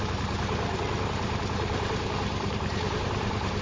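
A machine's engine running steadily with an even low throb, and liquid septic-tank sludge flowing along plastic-lined field furrows.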